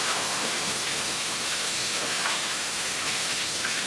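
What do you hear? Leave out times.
Water from a kitchen faucet gushing into a large industrial cooking kettle of liquid.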